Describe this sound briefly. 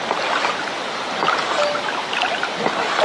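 Large knife slicing grilled steak on a wooden cutting board: about half a dozen faint, irregular taps as the blade goes through the meat and meets the board, over a low steady hiss.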